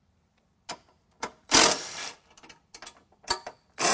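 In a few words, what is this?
impact driver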